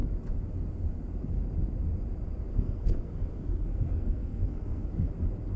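Steady low rumble of a moving vehicle on the road, with a faint click about two and a half seconds in.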